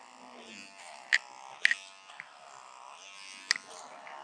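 Personal electric hair trimmer buzzing as it clips a Labrador's coat, its pitch wavering up and down with the load. Three sharp clicks cut through the buzzing.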